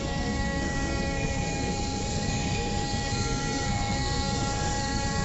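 Small drone motor running at a steady speed, a buzzing whine of several held tones that waver slightly in pitch.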